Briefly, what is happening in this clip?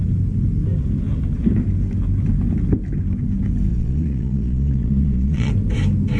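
Hand scrubbing the wet, paint-stripped steel frame of a Honda EX5 motorcycle, in many short, irregular rubbing strokes over a steady low rumble.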